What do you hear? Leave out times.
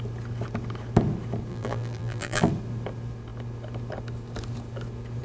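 A handful of faint, scattered clicks and ticks from a small Phillips screwdriver backing out the screws of an SKC PCXR8 sample pump's filter housing, over a faint steady low hum.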